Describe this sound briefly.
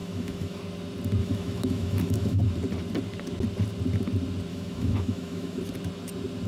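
Plastic LEGO-compatible bricks clicking and rattling as they are pressed together and handled: many irregular sharp clicks over a steady low hum.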